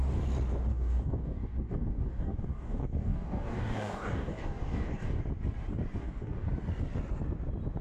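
Road and wind noise from a moving vehicle, with wind buffeting the microphone. About halfway through, a truck passes close by and briefly brings a louder, brighter rush.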